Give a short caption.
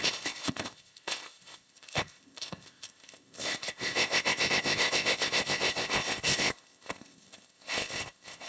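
Hand saw cutting dead branches in quick back-and-forth strokes.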